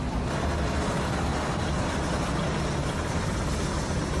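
Large Volvo wheel loader's diesel engine running steadily under work: a dense, continuous low rumble.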